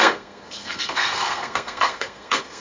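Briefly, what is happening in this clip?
Quilted fabric panels and an acrylic quilting ruler handled on a cutting mat: a few sharp knocks.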